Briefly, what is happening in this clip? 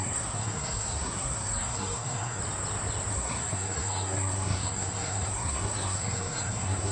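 Outdoor ambience fading in: a steady high-pitched insect drone, with faint scattered chirps and a low hum underneath.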